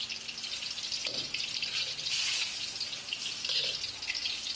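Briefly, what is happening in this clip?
Thin layer of tom yam broth sizzling on the bottom of a hot wok as the soup is ladled out, with a steady crackle and a few louder moments as the metal ladle scoops through the wok.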